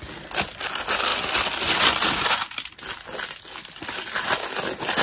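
White tissue paper inside a shoe box rustling and crinkling as it is handled, a continuous papery rustle that eases briefly about halfway through.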